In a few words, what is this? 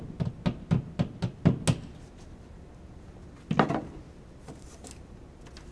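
hammer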